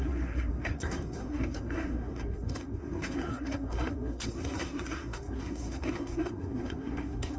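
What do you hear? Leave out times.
Shaved freezer ice crunching and crackling.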